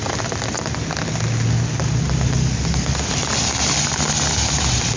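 Steady rain falling on wet pavement, a continuous hiss dotted with small drop ticks, over a low rumble.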